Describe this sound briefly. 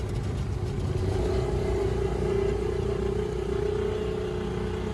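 Motorcycle rickshaw (chingchi) engine running on the move, heard from on board.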